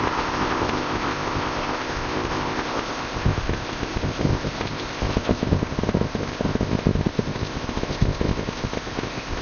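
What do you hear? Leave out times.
Heavy monsoon rain falling steadily on a muddy dirt road and the surrounding trees.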